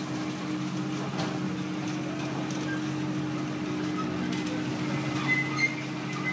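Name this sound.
ride train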